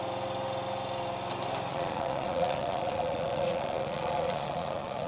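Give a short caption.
Petrol walk-behind rotary lawn mower running steadily while mowing grass, its engine note shifting slightly now and then under load.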